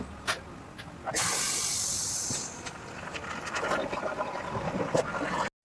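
Road vehicle on the move, with a few sharp knocks early on. About a second in comes a sudden loud hiss that eases after about a second into steady travel noise. The sound cuts off abruptly near the end.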